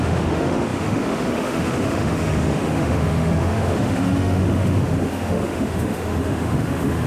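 A barge's diesel engine running steadily with a low drone, mixed with rushing water and wind noise.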